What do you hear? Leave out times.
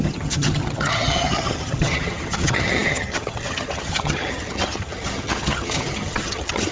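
Footsteps of hikers climbing a steep slope of grass and patchy snow: boots scuffing and crunching in an uneven rhythm, with trekking poles striking the ground.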